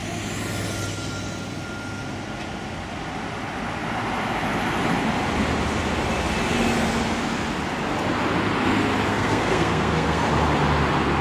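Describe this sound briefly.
Busy city road traffic: cars, vans, taxis and double-decker buses passing, their engine and tyre noise swelling and fading as each goes by.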